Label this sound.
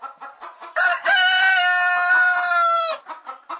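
rooster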